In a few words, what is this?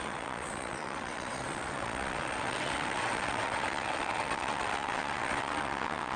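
traffic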